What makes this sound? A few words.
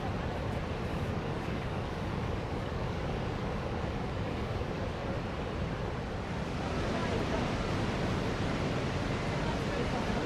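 waterfall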